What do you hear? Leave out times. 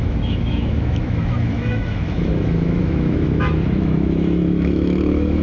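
Busy city street traffic: steady engine and road noise.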